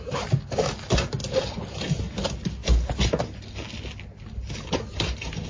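Packaging of a large cardboard shipping box being handled during unboxing: irregular tearing, crinkling and scraping with many scattered clicks.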